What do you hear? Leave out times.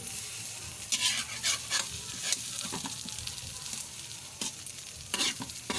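Eggs with malunggay leaves sizzling in oil in a metal wok, with a metal spatula scraping and clinking against the pan as they are turned.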